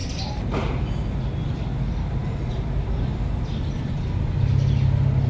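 A steady low motor hum that gets louder about two-thirds of the way in, with faint short bird chirps above it.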